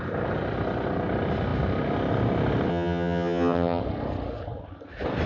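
Yamaha Ténéré 250's single-cylinder engine running as the bike rides along a wet dirt road, mixed with wind noise over the microphone. The sound dips briefly about four and a half seconds in, then picks up again.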